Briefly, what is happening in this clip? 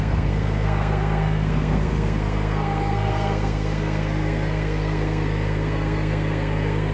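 Small Solis compact tractor's diesel engine running steadily as the tractor drives with a backhoe on the back.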